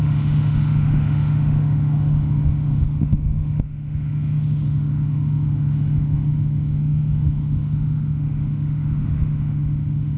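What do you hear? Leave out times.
New Holland CX 8070 combine harvester running steadily while cutting barley: a constant engine-and-machinery hum.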